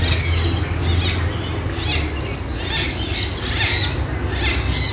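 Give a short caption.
Many birds squawking and chirping together, a dense, continuous chatter of short high calls.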